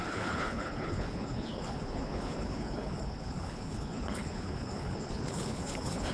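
Insects buzzing in a steady high-pitched chorus, with a walker's footsteps on the trail as a few sharp ticks.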